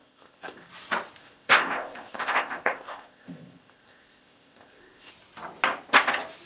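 Stiff pages of a photo album being turned by hand: two spells of rustling and flapping, the first about one and a half seconds in and the second about five and a half seconds in.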